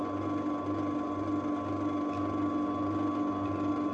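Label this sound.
drill press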